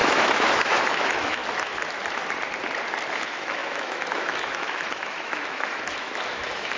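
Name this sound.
applause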